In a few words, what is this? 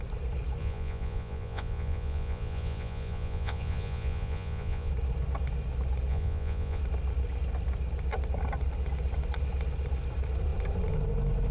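boat engine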